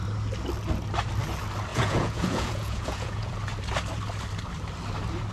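Small waves lapping and splashing against shoreline rocks in shallow water, with a few sharper splashes, over a steady low rumble.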